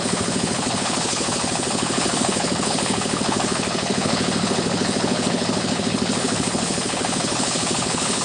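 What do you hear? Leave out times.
Large sawmill bandsaw running steadily as timber is fed lengthwise through its blade.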